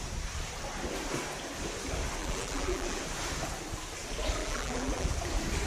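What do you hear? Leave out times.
Seawater sloshing and splashing against the rock walls of a narrow sea cave around a sea kayak, with a steady low rumble underneath and small irregular splashes throughout.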